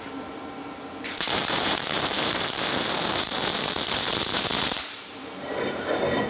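MIG welder arc crackling and sizzling steadily as a weld bead is run around a steel eye bolt. It starts suddenly about a second in and cuts off abruptly after nearly four seconds.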